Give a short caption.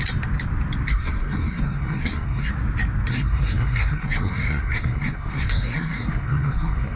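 A wrench working the 16 mm bolts out of a new brake caliper.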